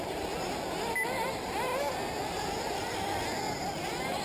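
Several 1/8-scale nitro RC buggy engines racing together, a dense buzz whose pitch keeps rising and falling as the cars rev and back off. A short high beep sounds about a second in.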